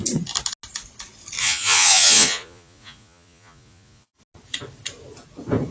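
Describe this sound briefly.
Clicks and knocks from a plastic CD jewel case being handled.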